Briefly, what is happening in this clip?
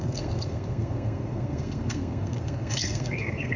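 A bird chirping in three short runs of quick rising notes, over a steady low hum, with a few light clicks in between.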